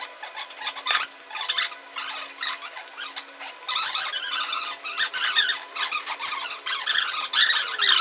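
Plastic fairing panels of a Peugeot Tweet 125 scooter's handlebar cover being worked loose by hand: a run of quick, irregular squeaks, creaks and scrapes of plastic on plastic, with small clicks.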